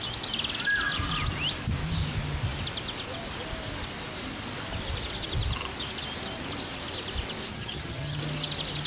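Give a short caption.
Outdoor ambience of small birds chirping and trilling on and off. Irregular low gusts of wind buffet the microphone, and these are the loudest sounds.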